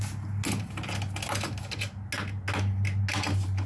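Ratcheting socket driver clicking in irregular short runs as it turns a nut on a terminal-block stud, under a steady low hum.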